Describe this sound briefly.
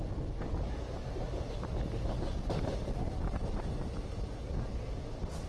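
Passenger train running along the track, heard from an open coach door: a steady rumble of wheels on rails with scattered knocks and rattles, and wind rushing on the microphone.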